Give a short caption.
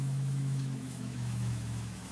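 Rebuilt 8.3L Cummins six-cylinder diesel with an inline injection pump running on its first start after the rebuild.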